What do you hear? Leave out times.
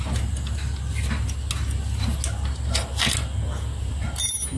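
Hands working on a brush cutter engine: scattered light clicks and taps as parts are handled.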